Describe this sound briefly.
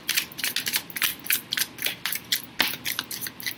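A tarot deck shuffled by hand: a rapid patter of cards flicking and slapping together, broken by three longer riffling swishes.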